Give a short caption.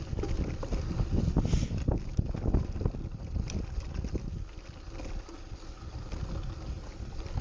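Wind rumbling on the microphone of a helmet-mounted camera as a mountain bike rolls down a rocky dirt trail, with the tyres crunching over loose stones and frequent sharp knocks and rattles from the bike jolting over rocks.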